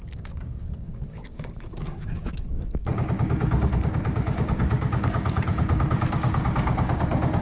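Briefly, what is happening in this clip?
Outrigger fishing boat's engine running steadily, with a fast even firing rhythm.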